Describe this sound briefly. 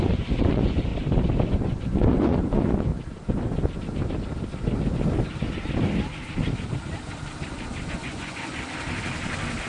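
Wind buffeting the microphone in uneven gusts, with people's voices at times in the background.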